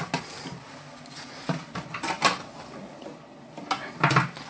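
Scattered short knocks and clinks of hard objects being handled, several separate sharp sounds with the loudest pair near the end, in a small tiled room.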